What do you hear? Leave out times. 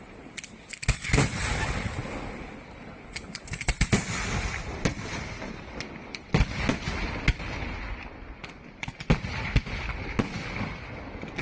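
Aerial firework shells bursting one after another: dozens of sharp booms at irregular spacing, often in quick pairs or clusters, each trailing off in a rumbling echo.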